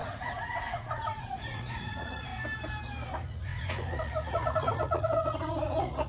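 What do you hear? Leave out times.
A rooster and hens clucking and calling.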